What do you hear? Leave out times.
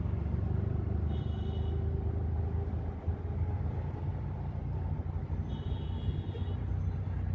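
Busy street traffic: a steady low engine drone with several short, high-pitched horn toots scattered through.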